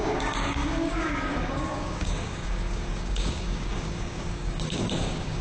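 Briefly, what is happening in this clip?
Computer mouse clicking.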